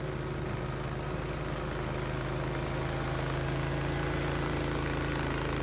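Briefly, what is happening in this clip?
Engine of a Ventrac SSV stand-on sidewalk snow vehicle running steadily while it plows snow.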